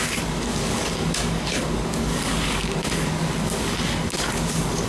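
A hand squeezing and pressing into a large mass of clear slime packed with glitter, making wet squishing with about five sharp sticky pops. The loudest pops come just at the start and about four seconds in.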